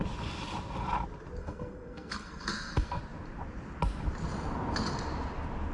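A handful of irregular metal clicks and knocks, over low handling rumble, as a car's front suspension strut with its coil spring and top mount is handled and fitted together by hand.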